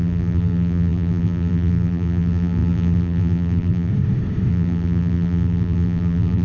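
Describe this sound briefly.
Cabin noise inside a Boeing 787 Dreamliner in flight: a steady low rumble of engines and airflow with a faint steady hum.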